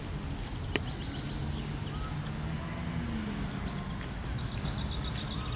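Outdoor ambience: a steady low rumble with birds chirping in short high trills over the second half, and a single sharp click about half a second in.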